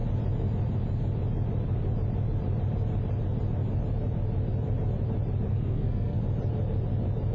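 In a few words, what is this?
ship engine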